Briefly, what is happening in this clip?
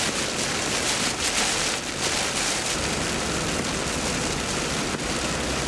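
Heavy rain pouring on a car's roof and windshield.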